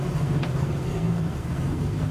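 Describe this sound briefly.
Jeep Cherokee's engine idling low and steady.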